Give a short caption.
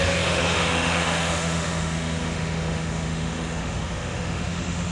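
Heavy truck engine running steadily as it tows a building on a house-moving trailer, with tyre and road noise.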